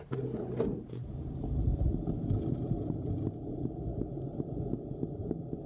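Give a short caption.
Stunt scooter's wheels rolling on a concrete path: a few knocks as the rider gets going.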